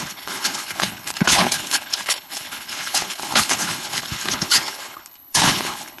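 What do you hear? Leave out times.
Dry stalks and dead banana leaves being snapped and crushed by hand.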